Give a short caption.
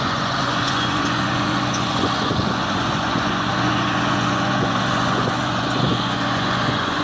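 Tractor diesel engines working hard to tow a heavily loaded trailer, over a steady loud noise.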